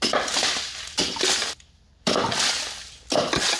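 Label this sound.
axe chopping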